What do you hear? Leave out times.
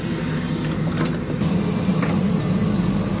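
JCB 3DX backhoe loader's diesel engine running steadily while the backhoe arm and bucket work the soil.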